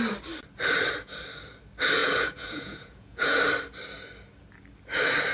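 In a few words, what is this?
breathing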